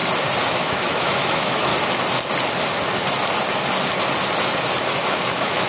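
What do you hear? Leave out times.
Heavy rain pouring steadily onto a concrete yard and dense leaves: an even, unbroken hiss with no let-up.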